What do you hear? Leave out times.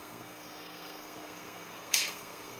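Pork mesentery boiling in a metal pot on an induction cooktop, over a steady hum. A few metal clanks of a utensil and the glass lid against the pot as the pieces are stirred and the lid is set back.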